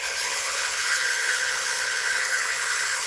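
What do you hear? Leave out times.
Dremel rotary tool running with a steady whine, its abrasive bit grinding down a plastic antenna shaft.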